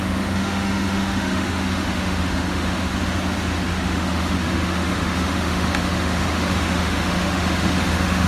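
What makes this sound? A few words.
excavator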